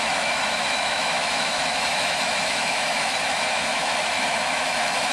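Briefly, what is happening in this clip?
Turbofan engines of a four-engine wide-body jet airliner running steadily, a loud rush with a high whine held at one pitch.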